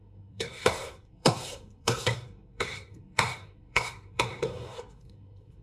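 Metal spoon scraping and knocking against a stainless steel pot while scooping out mashed potato. It makes a run of about eight quick, sharp scrapes.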